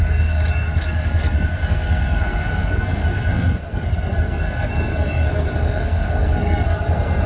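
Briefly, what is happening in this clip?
Freight train led by BNSF diesel locomotive 2911 rolling slowly up and past.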